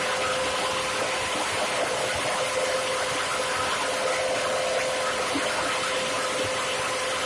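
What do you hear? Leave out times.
Plastic scrap grinder for PET bottles running steadily, a broad even rush of noise with a constant whine in it, as plastic bottles are fed into its hopper.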